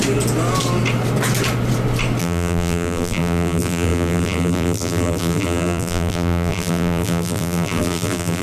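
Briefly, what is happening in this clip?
A steady low electrical hum, with scattered faint clicks and faint indistinct talk in the background.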